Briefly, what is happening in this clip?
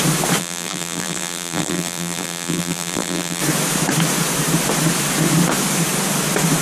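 A hiker's steps and scrambling on rock: irregular clicks and knocks of boots and hands on stone over a steady rustle.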